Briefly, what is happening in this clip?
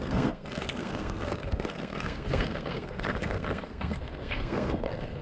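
Labrador–husky mix dog snatching roast beef from a man's mouth and chewing it at close range: a steady run of short mouth clicks and smacks.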